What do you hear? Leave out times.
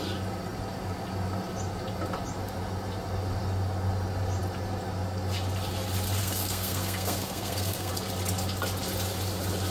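Water splashing and hissing in a hot wok over a steady low hum.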